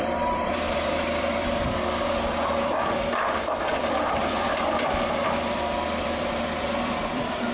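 Doosan DX180 LC excavator running steadily while it works, with a cluster of sharp knocks and cracks from the bucket working the ground a few seconds in.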